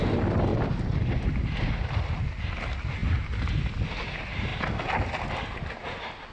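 Wind buffeting the action camera's microphone and tyres rolling over a leaf-covered dirt trail during a fast mountain-bike descent, with knocks and rattles from the bike over roots and bumps.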